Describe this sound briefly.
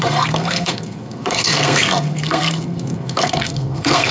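A spoon stirring rice into broth in a large metal pot: liquid sloshing in irregular strokes with clinks of the spoon against the pot.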